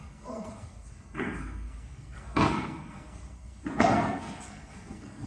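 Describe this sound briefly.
Padel rally.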